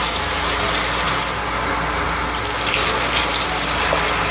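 Liquid poured into a hot frying pan of chicken and mushrooms, with a steady sizzle of the simmering pan; cream goes in near the end.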